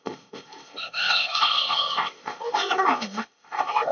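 Chickens calling, led by a rooster crowing: a long call of over a second in the middle, a shorter call that falls in pitch, and another wavering call starting near the end.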